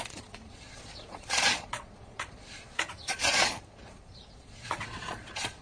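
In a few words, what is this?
shovel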